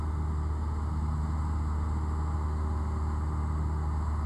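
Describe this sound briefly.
Cessna 172's piston engine and propeller running steadily in flight, heard from inside the cabin as an even low drone.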